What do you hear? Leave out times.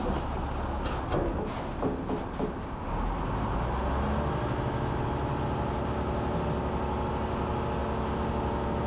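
Front-load garbage truck's diesel engine running at raised revs to drive the lift hydraulics while its forks hold a dumpster tipped over the hopper.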